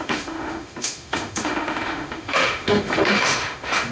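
Handling noise: a run of sharp clicks and clattering knocks as a measuring rule and an appliance power cord are handled on a table, the loudest knock about two and a half seconds in.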